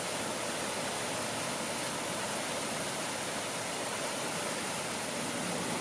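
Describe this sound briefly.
Water from a man-made rock-wall waterfall splashing down over large stones, a steady rushing sound. The flow is thinning as the waterfall slows.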